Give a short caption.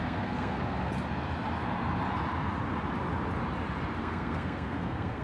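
Road traffic on a city street: a steady mix of car engine and tyre noise.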